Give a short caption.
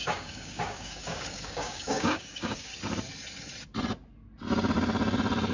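Compressed air from a handheld air blow gun hissing in repeated short blasts around a Honda Civic's engine bay.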